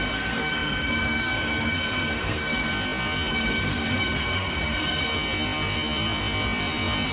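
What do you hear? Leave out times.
Steady machinery hum of a running Carrier water-cooled chiller, with several high whining tones held at an even pitch.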